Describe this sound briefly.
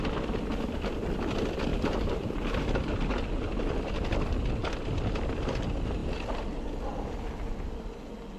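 Electric mountain bike riding over a rough trail: continuous tyre noise and rattling knocks from the bike, with wind on the microphone.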